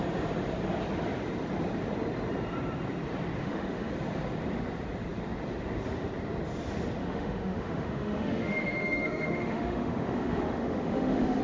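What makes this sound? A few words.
subway train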